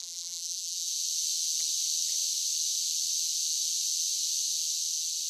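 A steady high-pitched hiss or insect-like drone that swells about half a second in and then holds level.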